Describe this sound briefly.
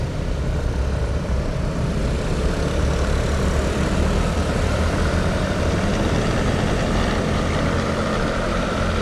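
Motorcycle on the move in town traffic: steady engine and road noise with heavy low rumble.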